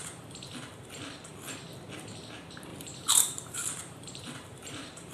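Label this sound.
eating crunchy snack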